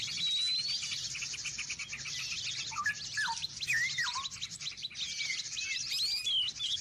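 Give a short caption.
Recorded songbirds singing in a dense mix.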